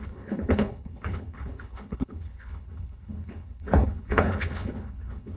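Hand-handling noise from tucking a strand of three-strand nylon line into a rope-to-chain splice: rope rustling and scattered knocks, with the loudest pair of knocks about four seconds in.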